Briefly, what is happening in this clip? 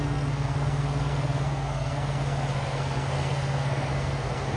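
Heavy truck's diesel engine running with a steady low drone that holds one pitch.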